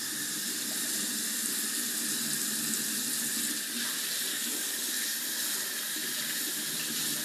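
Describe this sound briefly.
Kitchen faucet running, its stream splashing over a whole tilapia and into a stainless steel sink as the fish is rinsed by hand.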